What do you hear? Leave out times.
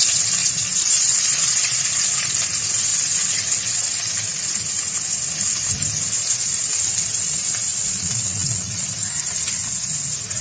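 Chopped onions and green chillies sizzling in hot oil in a kadai.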